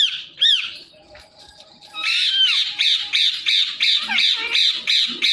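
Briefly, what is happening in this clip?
Indian ringneck parakeet screeching: three loud arched calls.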